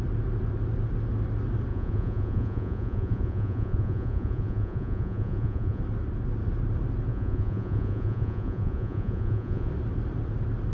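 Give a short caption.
Audi car driving at a steady speed: engine and road noise as an even, low rumble that holds without revving up or down.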